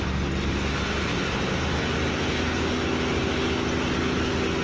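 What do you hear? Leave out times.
Diesel locomotive engine running under power, heard from inside the cab, with the rumble of the train rolling on the rails.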